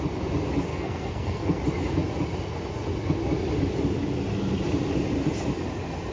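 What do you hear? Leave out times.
Electric multiple-unit (EMU) local train running past close by: a steady rumble of wheels on rails with sharp clicks, and the whine of its electric traction motors sliding up and down in pitch.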